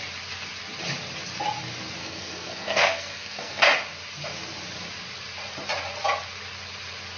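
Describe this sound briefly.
Shredded carrot and jicama lumpia filling sizzling in a wok, stirred with a wooden spatula in a few short scraping strokes.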